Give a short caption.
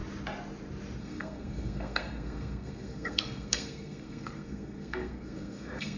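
Irregular light clicks and taps of kitchen utensils or tools being handled during baking prep, over a steady low hum.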